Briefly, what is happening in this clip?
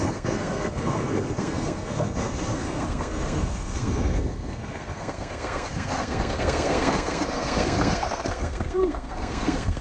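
Snowboard sliding and scraping over firm, tracked-out snow during a run.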